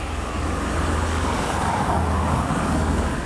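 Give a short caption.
Class 205 'Thumper' diesel-electric multiple unit's English Electric four-cylinder diesel engine working hard as the unit pulls away, a heavy low throb with wheel-on-rail noise.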